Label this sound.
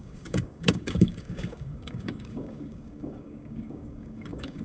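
boat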